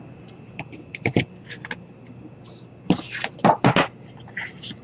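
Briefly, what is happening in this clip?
Handling noises of paper crafting: scattered sharp taps and clicks with light rustling as a cardstock panel and a plastic glue bottle are picked up, set down and moved about on a cutting mat.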